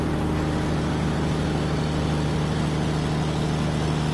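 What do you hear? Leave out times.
A heavy truck engine running steadily, with horn toots.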